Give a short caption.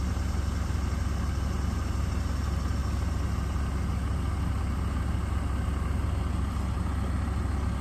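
Loaded log truck's diesel engine idling steadily.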